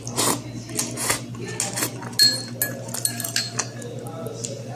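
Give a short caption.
Metal fork clinking and scraping against a ceramic bowl of instant noodles.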